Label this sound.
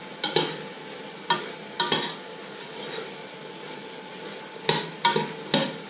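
spoon stirring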